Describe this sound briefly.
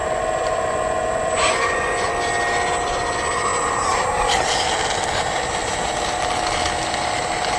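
Hydraulic pump of an RC model Liebherr 946 crawler excavator whining steadily while it digs, its pitch stepping down and back up a few times as the arm and bucket work.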